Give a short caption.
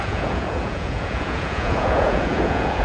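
Jet airliner taking off, its engine rumble heavily buffeted by wind on the microphone, with a faint high whine rising slowly in pitch.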